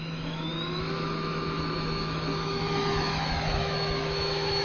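50 mm electric ducted fan of a radio-controlled model Avro Vulcan spooling up with a rising whine over the first second, then holding a steady high whine at launch power as the model flies, growing louder.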